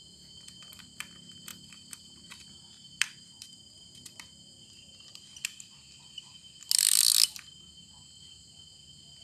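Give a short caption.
Small sharp clicks of plastic and metal baitcasting-reel parts being handled and fitted together.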